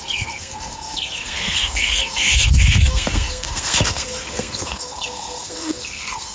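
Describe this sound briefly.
Bush ambience: insects shrilling on and on in a fast high ticking.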